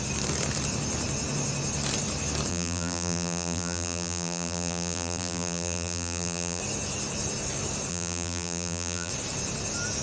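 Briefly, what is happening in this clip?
Steady insect chorus of many chirping and trilling insects.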